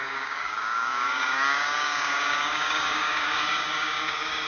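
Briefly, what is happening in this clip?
Several 50 cc Kymco racing scooters running flat out in a pack, close up from a helmet camera. Their engine notes rise and fall as the riders ease off for corners and open the throttle again, several pitches overlapping as they race side by side.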